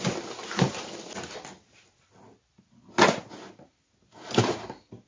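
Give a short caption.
Cardboard shipping box being opened and unpacked by hand: scattered knocks and scrapes of cardboard flaps.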